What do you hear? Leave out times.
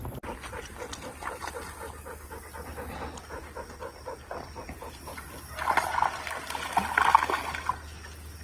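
A dog panting in a few short spells, with quieter stretches between.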